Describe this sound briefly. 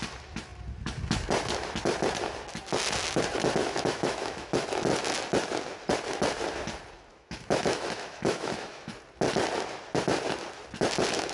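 A 25-shot "Silver Thunder" consumer firework cake firing shot after shot: launch thumps and overhead bursts with dense crackling, in a near-continuous run broken by a few brief lulls.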